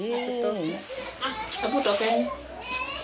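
Raised, overlapping voices. A drawn-out, wavering call lasts about a second at the start, and choppier speech follows.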